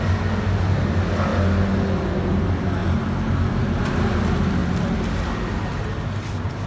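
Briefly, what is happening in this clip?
Steady low rumble of road traffic.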